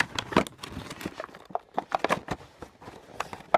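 Clear plastic blister packaging of a Nerf blaster being handled and pulled open: an irregular run of sharp crackles, clicks and knocks of stiff plastic.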